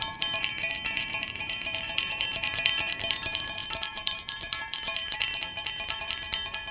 bonifazius, bürknerstr. - Qi-Gong-Kugeln
17.12.2008 20:15, kleine chinesische qi gong klangkugeln / little chinsese qi gong balls